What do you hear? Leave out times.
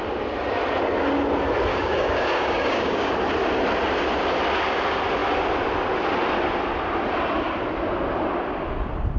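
Airbus A320neo with Pratt & Whitney geared turbofan engines landing.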